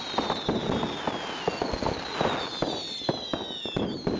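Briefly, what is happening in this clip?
Fireworks going off in rapid succession: a dense run of bangs and crackles with many overlapping short whistles, each falling in pitch.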